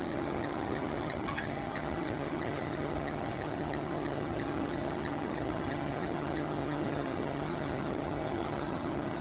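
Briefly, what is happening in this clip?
Steady road and engine noise of a car cruising on a highway, heard from inside the cabin.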